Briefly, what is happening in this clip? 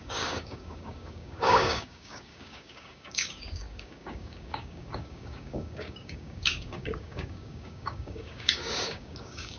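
Close-miked chewing and wet lip smacks of a man eating rice and dal, with soft squishes of his fingers mixing rice on a metal plate. The sounds come as many short, irregular clicks.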